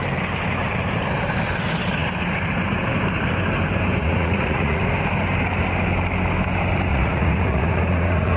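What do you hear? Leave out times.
Rice combine harvester running as it cuts, a steady low engine hum under a dense mechanical clatter.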